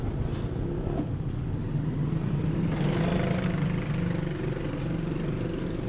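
Motorcycle engine idling steadily, swelling briefly about halfway through.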